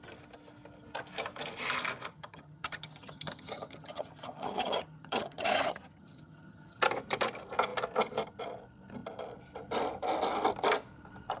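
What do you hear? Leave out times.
Tiny Micro Machines toy cars rolled and pushed by hand across a hard plastic playset, giving a rattle of small wheels and plastic clicks in repeated short bursts with pauses between.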